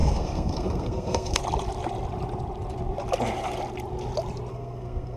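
Water lapping and trickling against the shoreline rocks, over a steady low rumble, with a few small clicks.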